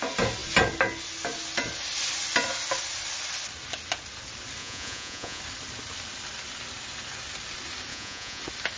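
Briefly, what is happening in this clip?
Chopped onions and tomatoes sizzling in a cast-iron skillet while a wooden spatula scrapes and stirs them.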